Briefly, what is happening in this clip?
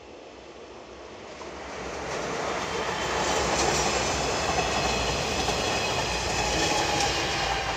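Push-pull train of DE10 diesel-hydraulic locomotives and 50-series passenger coaches passing.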